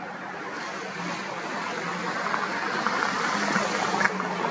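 Distant jet noise of a Boeing E-6B Mercury's four CFM56 turbofans as it flies high overhead: a steady rushing sound that grows louder, with a few small clicks near the end.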